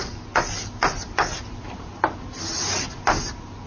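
Writing on a board: about six sharp taps of the writing tip striking the board, with a short scratchy stroke about two and a half seconds in.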